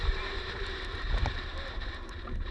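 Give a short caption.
Small outrigger fishing boat's engine running with a steady hum, under wind rumble on the microphone, with occasional sharp knocks and splashes from the hand-line fight at the gunwale.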